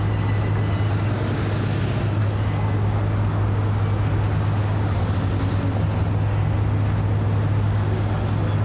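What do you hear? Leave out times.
Loud, steady street noise with a constant low engine hum underneath, typical of idling emergency vehicles.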